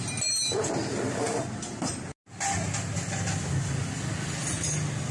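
A few clicks and knocks of hand work on the motorcycle. Then, from about two seconds in, the Yamaha Sniper 150's single-cylinder four-stroke engine idles steadily, with no knocking from the clutch now that the new clutch damper and lining are fitted.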